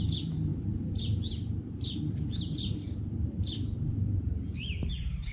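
Bird chirping: short, high, falling chirps repeated every half second or so, with a lower run of chirps about four and a half seconds in, over a steady low rumble.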